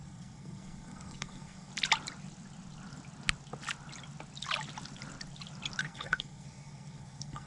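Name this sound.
water splashes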